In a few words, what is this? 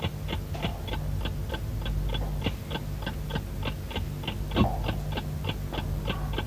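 clock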